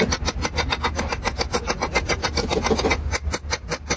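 A metal hammer tapping quickly and steadily on the excavator hydraulic pump's end housing around the shaft bearing, about seven light blows a second.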